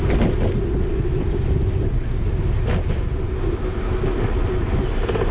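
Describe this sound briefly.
Bicycle riding noise: tyres rolling over the street and wind rumbling on the microphone, with a steady hum and scattered rattles and knocks from bumps in the pavement.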